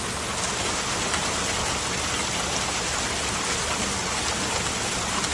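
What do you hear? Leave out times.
Steady hiss of falling water, even and unbroken, with faint scattered ticks in it.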